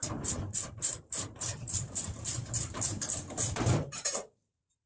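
Hand tool working on the rusty steel parts of a lawn cart: even, rapid metallic strokes about three a second, stopping about four and a half seconds in.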